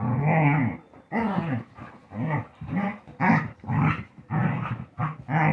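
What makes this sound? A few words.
dog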